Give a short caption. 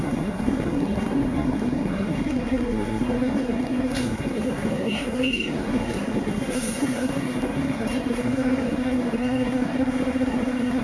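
2003 Orion 07.501 VII bus's Detroit Diesel Series 50EGR inline-four diesel engine running with a steady drone, heard from inside the passenger cabin.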